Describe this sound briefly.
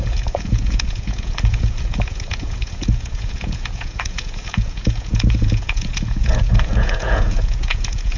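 Underwater ambience picked up by a camera in a waterproof housing: a steady, muffled low rumble of water moving against the housing, with many faint scattered clicks and crackles.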